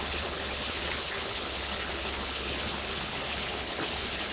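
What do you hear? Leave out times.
Floured chicken pieces frying in hot oil: a steady crackling sizzle.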